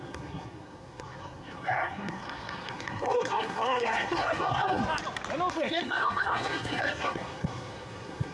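Several men's voices shouting over one another during a football match, starting about two seconds in and carrying on until just before the end, with a few short sharp knocks among them.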